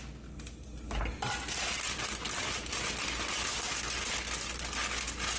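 Oiled parchment paper crinkling as it is folded and pressed around a lump of alcapurria batter to shape it, starting about a second in and going on in a dense run of crackles.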